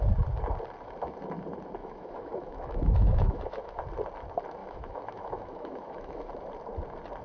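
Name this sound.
boat on water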